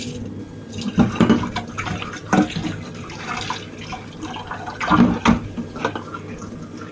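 Kitchen tap running into a small stainless saucepan in a steel sink while the pan is scrubbed with a dish brush, the pan knocking against the sink a few times. A hot water pump runs underneath, a bit loud.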